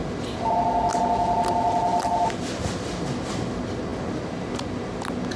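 Sticky slime being pressed and pulled by hand, giving sharp clicks and pops: three in the first half and three more near the end. A steady fan-like hum runs underneath, and a steady two-note tone sounds for about two seconds, starting under half a second in.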